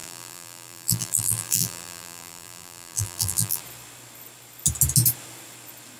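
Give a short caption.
Computer keyboard keys being typed in about five short bursts of clicks.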